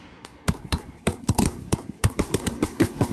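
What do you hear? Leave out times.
Aerial fireworks going off in waves: rapid strings of sharp bangs and crackling, with a few heavier single reports. The waves are broken by brief lulls.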